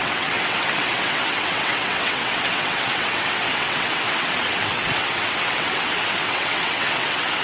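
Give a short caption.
Heavy rain pouring steadily, splashing on a flooded street.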